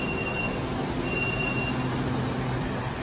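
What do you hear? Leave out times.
BTS Skytrain EMU-B3 train and platform screen doors opening at a station.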